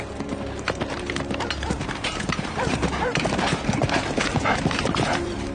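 A horse's hooves clip-clopping on sandy dirt as a rider approaches. The hoofbeats are thickest and loudest from about two seconds in until shortly before the end.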